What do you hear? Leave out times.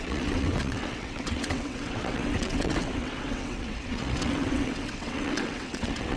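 Specialized Status mountain bike riding down a dirt singletrack. There is a steady rolling noise from the tyres on dirt and gravel, with the bike's chain and parts rattling over bumps, and wind buffeting the camera microphone.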